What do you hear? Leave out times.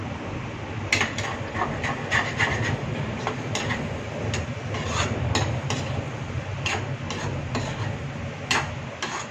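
Metal spatula scraping and stirring bottle gourd and gram flour in a steel kadhai during the dry-frying stage, in irregular scrapes and knocks against the pan over a low steady hum.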